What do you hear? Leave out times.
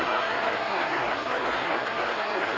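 Large dyno cooling fan blowing a steady, loud rush of air.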